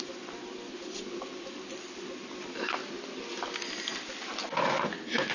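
A knife cutting a red onion held in the hand, a few soft crisp cuts with small pieces dropping into a plastic bowl. Near the end there is a louder burst of rustling and clatter as things are handled.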